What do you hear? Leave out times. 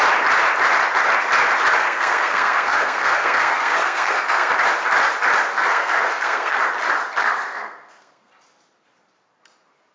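An audience applauding.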